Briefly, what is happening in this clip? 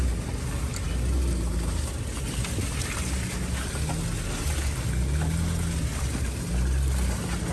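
Jeep engine working under load at low speed, its pitch rising and falling as the throttle is worked, heard from inside the vehicle.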